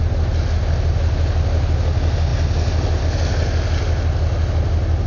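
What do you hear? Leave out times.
Deep, steady marine engine drone with a fast, even throb, over wind and water noise.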